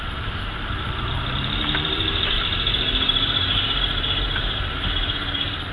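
Car interior road noise while driving: a steady low rumble of engine and tyres heard inside the cabin, with the engine pitch rising slightly in the middle.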